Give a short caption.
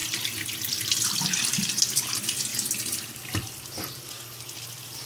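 Thin stream of running water splashing onto a wet concrete floor.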